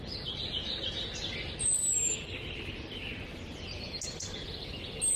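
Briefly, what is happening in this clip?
Outdoor ambience with small birds chirping.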